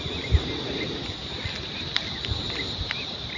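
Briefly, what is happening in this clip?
Rural outdoor ambience: a steady high insect buzz.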